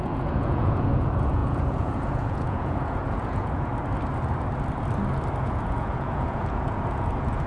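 Wind buffeting the microphone: a steady low rumbling noise with no pitch to it.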